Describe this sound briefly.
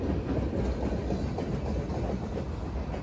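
Loaded freight flatcars rolling past on the rails: a steady rumble and clatter of steel wheels over the track, with a faint wheel squeal now and then.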